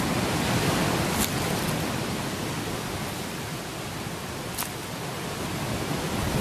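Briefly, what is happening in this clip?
Steady rushing noise that swells and fades, with scattered sharp crackles from a wood and coconut-husk campfire.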